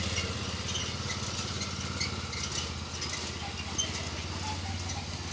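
Small motorcycle engine running with a steady low hum.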